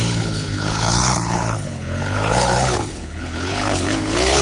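RZR rock bouncer's engine revving hard and repeatedly, its pitch climbing and dropping about three times, rising again near the end and then falling away.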